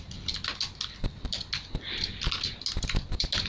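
Typing on a computer keyboard: irregular keystrokes in quick runs as a line of code is entered.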